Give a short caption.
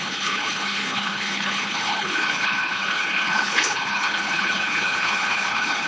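Mini metal lathe switched on with a click and running steadily, its motor and gearing giving a low hum and a whine while the chuck spins.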